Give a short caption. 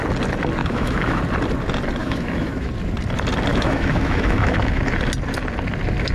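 Mountain bike rolling fast over dirt and gravel: continuous tyre rumble with wind buffeting the microphone.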